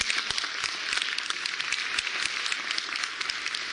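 Audience applauding: many hands clapping at once, steady and dense throughout.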